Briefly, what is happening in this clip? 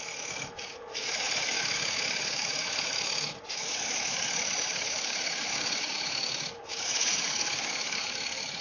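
Turning tool cutting a large wooden blank spinning on a wood lathe: a steady scraping hiss of shavings peeling off.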